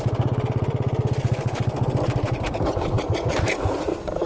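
Small motorbike engine running at low speed with a fast, even chugging beat; the beat grows weaker and sparser after about two and a half seconds.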